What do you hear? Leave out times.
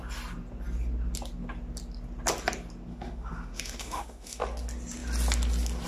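A new smartphone's retail box and its plastic packaging being handled and opened: scattered short taps, scrapes and crinkles over a steady low hum.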